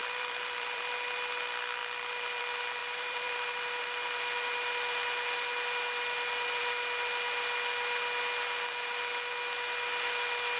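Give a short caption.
Cessna 150's Continental O-200 four-cylinder engine and propeller running at a steady cruise setting, heard inside the cabin as an even drone with a steady whine on top.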